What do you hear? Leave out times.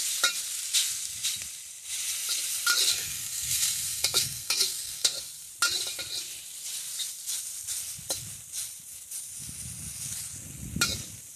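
Diced food sizzling in a hot wok while a metal wok spatula scrapes and turns it, with frequent clicks and scrapes of the spatula against the pan.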